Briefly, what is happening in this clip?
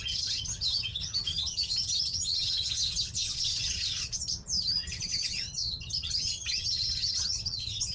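Caged European greenfinches chirping and twittering continuously, many short high calls overlapping with no pause.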